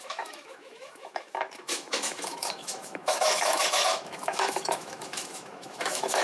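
Steel ruler clicking and knocking as it is set down and shifted on pine boards, with the boards bumping on the workbench: a scattered series of light metallic clicks, the loudest near the end.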